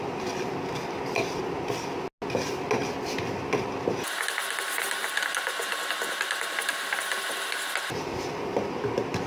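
Wooden spatula stirring chopped cashews, pistachios and almonds in a granite-coated nonstick pan as they are lightly roasted in a little ghee: irregular scraping and light clicking of wood and nuts against the pan, growing denser for a few seconds in the middle.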